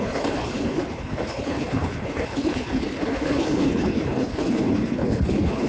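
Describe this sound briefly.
BNSF freight train passing: a continuous rumble of railcar wheels rolling on the rails, with clatter from the passing cars and faint high steady wheel tones above it.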